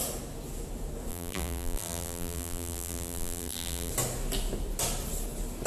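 Sharp clicks and taps of chess pieces being set down and chess clock buttons being pressed during fast blitz play, about eight at an irregular pace, over a steady low hum.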